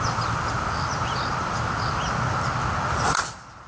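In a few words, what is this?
softball bat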